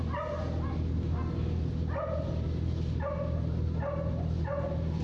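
A dog barking in short, repeated calls, about one a second, over a steady low hum.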